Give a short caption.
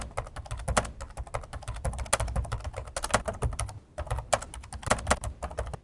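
Typing on a computer keyboard: a rapid, uneven run of key clicks with a few short pauses.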